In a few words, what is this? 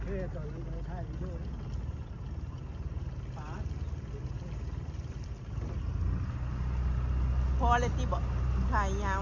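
outboard motor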